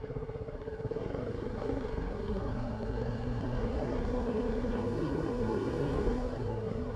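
BMW G310 GS single-cylinder motorcycle engine running at low speed as the bike rolls along. Its note rises gently from about a second in, then eases off near the end.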